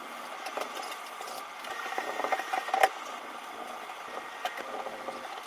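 Hand scrubbing and wiping of bathroom surfaces, a steady rubbing with scattered light clicks and knocks and one sharper knock about two and a half seconds in.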